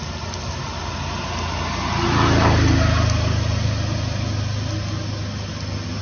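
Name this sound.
vehicle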